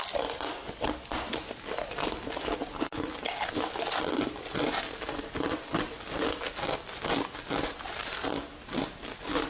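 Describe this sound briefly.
Hard crushed 'igloo' ice being bitten and chewed: a long run of crisp, sharp crunches coming one after another.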